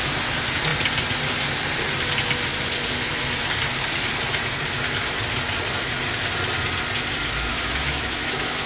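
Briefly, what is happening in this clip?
Model container train running on the layout's track: a steady whirr of rolling wheels and motor with fast light clicking throughout.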